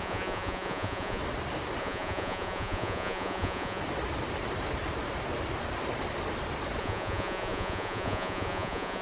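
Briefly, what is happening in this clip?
A steady, even rushing hiss, with a few light clicks of metal hydraulic pump parts being handled on the bench.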